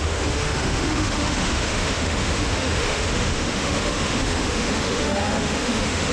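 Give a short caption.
Small forest waterfall pouring into a pool and river: a loud, steady rush of falling water.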